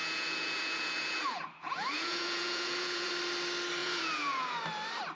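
Metabo HPT cordless rebar bender/cutter running with no rebar loaded, its bending head making a full 180-degree turn. The motor and gearbox whine steadily, stop briefly about a second in, then run again. The whine drops in pitch and cuts off near the end.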